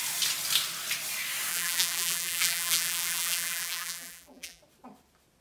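Handheld shower spraying water onto a wet shih tzu, a steady hiss that cuts off about four seconds in.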